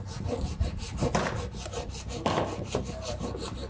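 Hand saw cutting through a plywood board with quick back-and-forth strokes.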